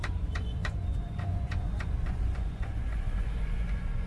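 Metal forks clinking against each other and against the plates as they are set into servings of chow mein: about eight light clinks with a brief ring, bunched in the first three seconds. A steady low rumble runs underneath.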